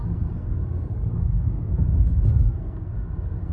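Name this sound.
car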